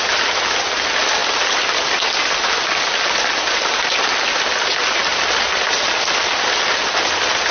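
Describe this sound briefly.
Steady rain falling, a continuous hiss with scattered drop ticks.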